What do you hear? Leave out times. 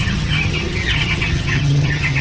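Puyuh sengayan quail chirping in rapid, dense short high peeps over a steady low rumble.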